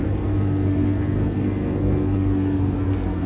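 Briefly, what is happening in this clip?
Nissan GT-R twin-turbo V6 engines idling at close range: a steady, loud low exhaust drone whose pitch shifts slightly now and then.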